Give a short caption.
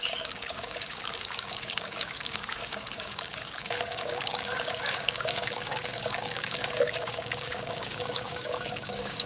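Water from a stacked ceramic-jar garden fountain pouring and trickling into a small pond, a steady splashing stream.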